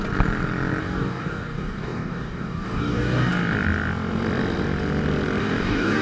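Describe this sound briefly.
A small Honda motorcycle's engine running while being ridden, its pitch rising and falling with the throttle and gear changes.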